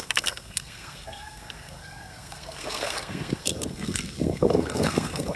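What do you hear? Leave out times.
Hands splashing and sloshing in shallow water, with dripping and a few sharp clicks as snails are picked out and dropped into a plastic bucket.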